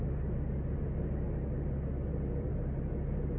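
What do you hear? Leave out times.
Passenger boat's engine running steadily at cruising speed, a constant low drone with a hiss of water and air over it.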